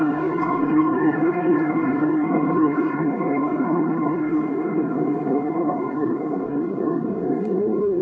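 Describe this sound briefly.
Large hanging gongs played with mallets, ringing together in a dense, sustained wash of overlapping tones that shift slowly as the player moves from one gong to another.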